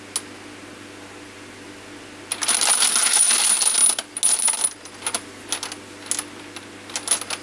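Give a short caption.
Empty brass rifle cartridge cases clinking and jingling as a hand stirs through a tub full of them.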